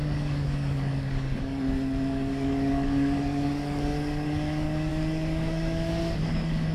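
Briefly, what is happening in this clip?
Triumph Street Triple 675R's 675 cc inline three-cylinder engine under way, its pitch climbing under throttle with a sharp drop at each upshift, several times.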